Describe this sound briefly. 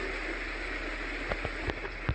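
Heavy rain and hail falling, a steady hiss with a few sharp ticks of hailstones striking hard surfaces.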